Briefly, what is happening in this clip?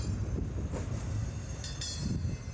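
Double-stack intermodal freight cars rolling past with a heavy low rumble.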